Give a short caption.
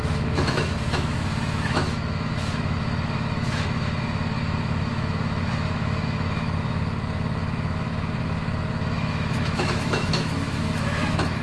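Tyre changer running with a steady low motor hum as the turntable turns the wheel while the tyre is worked onto the rim.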